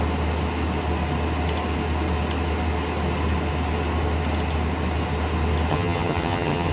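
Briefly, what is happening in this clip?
Irregular light clicks of a computer mouse's buttons, some in quick pairs, over the steady low hum and hiss of a running PC.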